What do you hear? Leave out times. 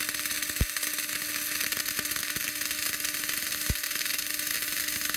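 MIG/MAG welding arc laying a fillet weld on a steel T-joint with 1.2 mm wire at about 250–270 A and 21–24 V: a steady hiss with a steady hum beneath it and a few sharp pops of spatter.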